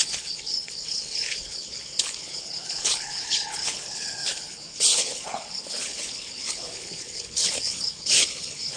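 A cricket chirping in a steady pulsing trill, with scattered soft clicks and rustles.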